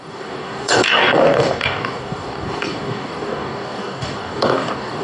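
Nine-ball break shot: the cue ball smashes into the rack about half a second in, setting off a quick burst of sharp clacks as the balls scatter. After that come a few single clicks of balls striking one another and the cushions.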